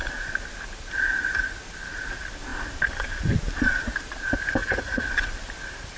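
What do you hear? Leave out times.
A climber breathing hard in a steady rhythm while scrambling up rock, with a few sharp knocks from hands, feet or gear on the rock.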